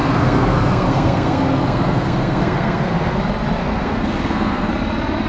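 Helicopter flying low overhead, a loud steady drone of rotor and engine that eases off slightly near the end.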